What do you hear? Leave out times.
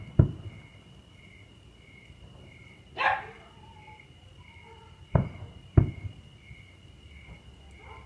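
Fireworks going off at a distance.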